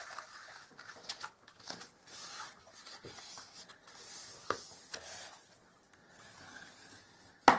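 Cardstock being folded and creased by hand along its score lines into a concertina: soft paper rustles and scrapes with small clicks, and one sharp click near the end, the loudest sound.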